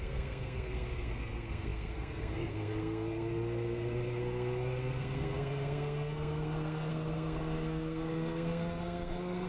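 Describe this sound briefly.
Suzuki GSX-R sport bike's inline-four engine heard from the rider's seat, with wind rush.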